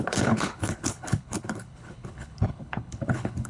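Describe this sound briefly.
Irregular run of sharp clicks and taps with some crinkling, like something being handled and cut by hand.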